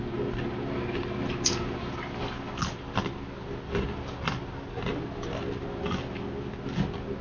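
Crispy pata (deep-fried pork leg) being torn apart by hand: irregular sharp crackles and clicks of the crisp skin and meat, over a low steady hum.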